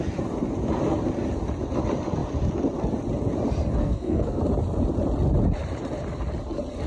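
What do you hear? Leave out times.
Wind rushing over a phone microphone while riding down a groomed snow slope on a snowboard, with the board sliding on the snow. A few short knocks break through.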